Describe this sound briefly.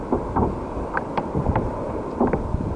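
Choppy water lapping against a kayak's hull.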